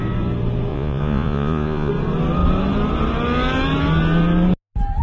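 Motorcycle engine accelerating, its pitch climbing steadily, under heavy wind noise on a helmet microphone. Near the end the sound cuts off abruptly and a police siren starts, rising in pitch.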